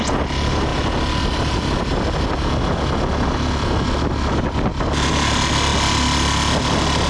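Mercury F3.5 single-cylinder four-stroke outboard motor running steadily, pushing an inflatable boat along. It keeps running without cutting out, which fits the owner's suspicion that his earlier stalling came from a wrongly fitted extra fuel filter, now removed.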